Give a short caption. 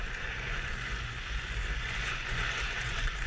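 Drift trike riding fast downhill, its PVC-sleeved rear wheels sliding on asphalt in a steady scraping rush that drops out briefly a few times, over wind rumble on the helmet-mounted microphone.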